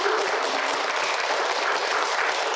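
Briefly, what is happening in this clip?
Audience applauding steadily, a dense, even clapping without letup.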